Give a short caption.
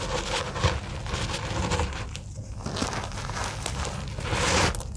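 Fingers crushing and crumbling dry blocks of cornstarch and gym chalk: an irregular stream of soft, gritty crunches and crackles, with a few louder crunches.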